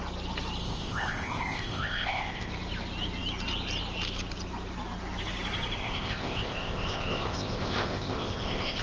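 Jungle ambience of assorted birds calling: short chirps, swooping whistled calls and rapid trills, scattered throughout, over a faint steady low hum.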